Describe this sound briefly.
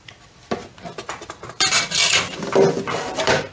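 Hard plastic knocks, rattles and clicks as the white plastic trunk of a 1993 Yamaha Riva 125 scooter and its lock parts are handled and fitted together.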